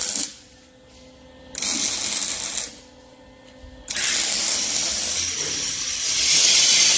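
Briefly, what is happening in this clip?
MIG (wire-feed) welder laying a series of short welds on clamped steel plate.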